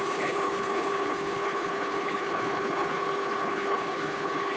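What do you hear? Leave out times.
Vertical milling machine running an end mill through an aluminum caliper bracket, a steady hum with a whine.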